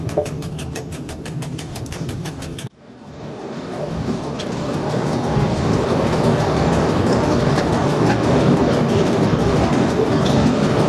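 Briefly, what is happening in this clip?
Cab noise of an SNCF Z 5300 electric multiple unit running along the line: a steady rumble of wheels on rail with scattered faint clicks.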